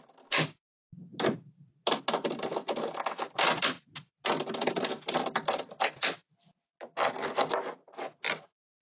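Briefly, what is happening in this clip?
Small magnet balls snapping against each other with sharp clicks as rows are pressed onto a slab of magnet balls.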